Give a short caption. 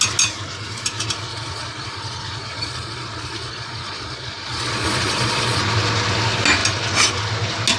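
Metal spoon stirring beans and vegetables in a stainless steel pressure-cooker pot, with many sharp clinks of the spoon against the pot.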